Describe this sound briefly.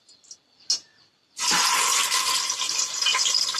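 Pieces of raw meat sizzling as they fry in a hot aluminium pot on a camping gas stove.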